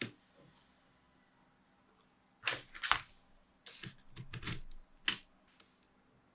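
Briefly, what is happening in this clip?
Small magnetic balls clicking and clacking as a row of them is snapped onto a structure built of the same balls.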